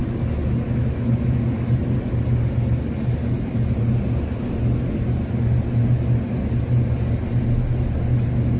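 An engine running steadily: a constant low drone with a deep hum that does not change.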